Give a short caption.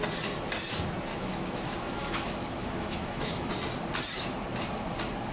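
Metal teppanyaki spatulas scraping and clacking on a steel griddle in quick, irregular strokes as garlic slices frying in oil are tossed and pushed into a pile, over a steady sizzle.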